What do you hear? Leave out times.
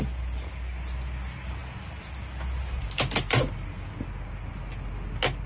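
Scattered light knocks and clicks of a plastic wall panel being handled and pressed into its edge trim.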